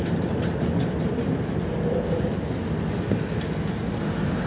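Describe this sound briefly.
Interior of a MAZ-105 articulated city bus on the move.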